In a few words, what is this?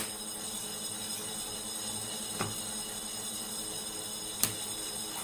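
wooden box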